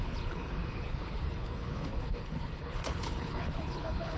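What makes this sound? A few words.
traffic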